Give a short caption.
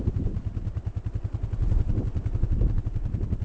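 Kawasaki KLR 650's single-cylinder four-stroke engine running under load, its exhaust pulsing rapidly and rising and falling in level as the throttle is worked through mud and puddles.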